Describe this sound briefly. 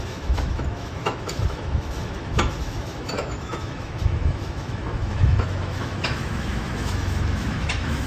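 Irregular sharp metallic clicks and clinks of a spanner working on a car's steering tie rod, adjusting toe during wheel alignment, over a low steady rumble.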